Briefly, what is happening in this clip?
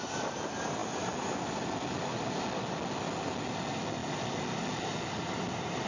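An Airbus A320's twin IAE V2500 turbofan engines spooling up to takeoff power: a whine rising in pitch over loud, steady jet noise as the airliner starts its takeoff roll.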